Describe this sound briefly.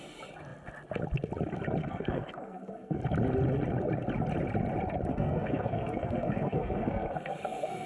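Underwater scuba breathing.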